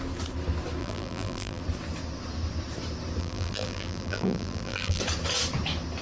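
Kitten's claws and paws scrabbling on a wooden board, with scattered light scratches and a few louder knocks and scrapes in the second half, over a steady low hum.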